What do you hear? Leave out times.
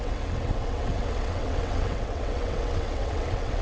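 BMW R1250 GS Rallye's boxer-twin engine under way.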